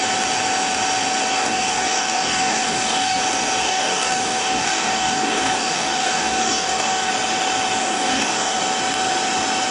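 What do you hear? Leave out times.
TIG welding arc on steel, argon-shielded, with filler rod dipped into the puddle.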